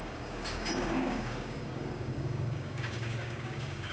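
A steady low hum, like an engine running somewhere, that is strongest in the second half, with a short rustling burst about a second in.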